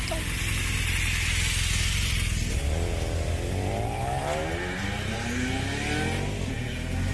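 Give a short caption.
Motorcycle engines running close by: a BMW touring motorcycle rides slowly past.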